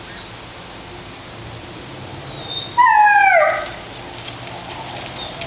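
A Labrador retriever puppy gives one loud whine about halfway through, just under a second long and falling in pitch, and a fainter one near the end.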